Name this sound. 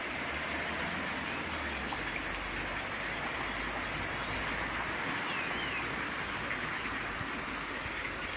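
chirping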